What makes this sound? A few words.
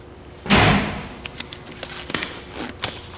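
slam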